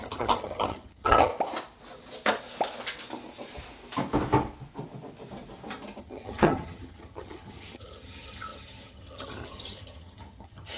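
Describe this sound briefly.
Bathroom sink in use after teeth-brushing: irregular knocks and splashes of rinsing.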